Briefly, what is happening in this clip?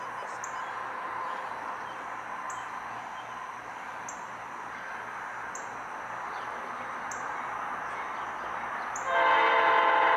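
Nathan P5 five-chime air horn on the lead GE diesel locomotive sounds two long blasts.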